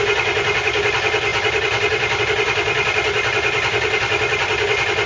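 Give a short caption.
Ford 7.3 PowerStroke V8 turbo diesel, fitted with a Holset HX50 turbo, on its first start with the new turbo: near silence with a couple of faint clicks.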